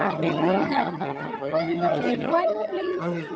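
Several people talking over one another: continuous overlapping chatter with no single clear voice.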